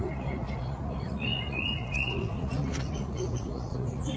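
Small birds chirping faintly, in short quick phrases near the start and again about one and a half seconds in, over a steady low background rumble, with a couple of faint clicks around the middle.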